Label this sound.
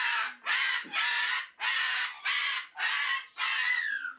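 cockatoo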